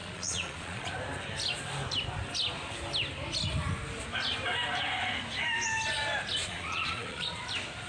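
Birds chirping in many short, quick notes throughout, with a few longer drawn-out calls about four and a half to six and a half seconds in.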